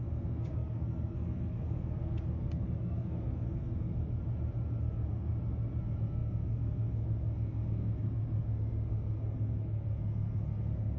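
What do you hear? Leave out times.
Heavy truck's diesel engine and road noise running steadily at speed, a loud, even low drone with no change in pace.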